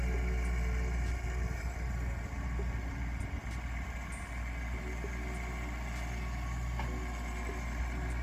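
Compact tractor's diesel engine running steadily with a low hum while the tractor works the cleared ground with its front loader.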